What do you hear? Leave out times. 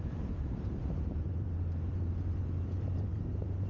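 Wind buffeting the microphone over the low running of a motor scooter riding on a street.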